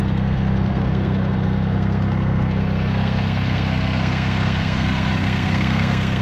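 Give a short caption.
Tractor engine running steadily at low speed, heard close up from the driver's seat.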